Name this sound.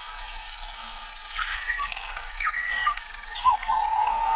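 insects and birds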